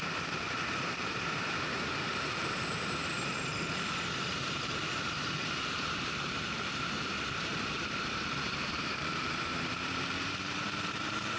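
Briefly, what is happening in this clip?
Wind rush and engine noise of a motorcycle cruising at highway speed, about 100–115 km/h, steady and unbroken, with a constant high whine over the rushing noise and the engine pitch drifting slightly in places.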